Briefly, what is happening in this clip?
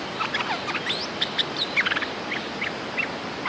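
Stripe-throated bulbuls calling: a rapid, irregular string of short, bubbly chirps. This is territorial calling between a wild bird and a caged decoy bird.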